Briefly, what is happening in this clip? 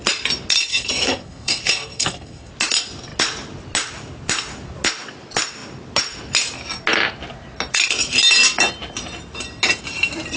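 Hand hammer striking a red-hot steel axe head on a steel post anvil.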